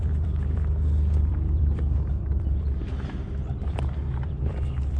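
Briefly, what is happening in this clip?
Footsteps on a dirt and gravel lakeshore path, with scattered crunches and scuffs.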